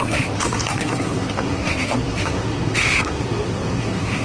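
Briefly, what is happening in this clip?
Plastic balls clicking and rattling in a plastic cat ball-track toy as a kitten bats at them.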